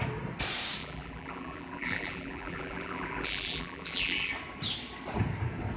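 PS foam food container forming, cutting and stacking machine running: about five short, sharp hisses of air, a few falling in pitch, over a steady low machine rumble.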